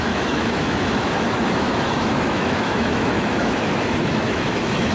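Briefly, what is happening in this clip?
Freight train cars rolling past steadily and loudly, with the continuous rumble and clatter of steel wheels on rail.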